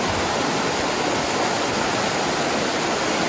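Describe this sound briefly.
Shallow, boulder-strewn mountain brook rushing over rocks in small rapids: a steady, even rush of water.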